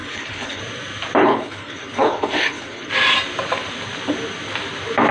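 A metal spatula knocks and scrapes against a non-stick frying pan as an egg-topped paratha is turned over and pressed down, with a low sizzle of frying underneath. There are sharp clatters, the loudest about one and a half seconds in, several more after it, and a quick cluster near the end.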